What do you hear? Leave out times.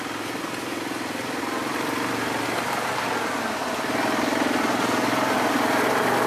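ATV engine running, steady underneath.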